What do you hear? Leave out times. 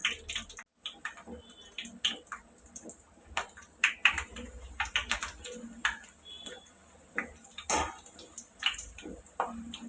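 Bread pieces frying in hot oil in a stainless-steel kadai: an irregular sizzling crackle of small pops.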